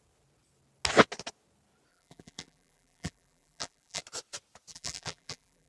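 Ferrets scuffling in a play-fight: irregular scratches, taps and knocks of paws and bodies on the blanket and floor. The loudest scrabble comes about a second in, with a busier run of taps in the second half.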